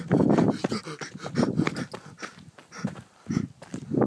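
A man's wordless yells and heavy panting in short, repeated bursts close to the microphone, the loudest yell about half a second in.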